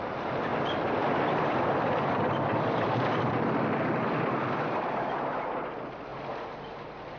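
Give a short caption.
Armoured military vehicle driving by, its engine running with the clatter and rumble of its tracks.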